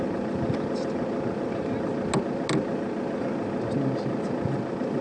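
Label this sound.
camera mount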